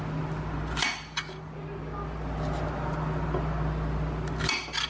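Chef's knife cutting through strawberries and striking a glass plate: two sharp clicks about three and a half seconds apart, each followed by a fainter tap, over a steady low hum.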